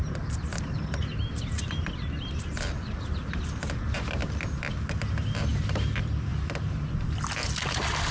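Steady low wind rumble on the microphone out on open water, with scattered light clicks and ticks and faint high chirps. A short rush of hiss comes about a second before the end.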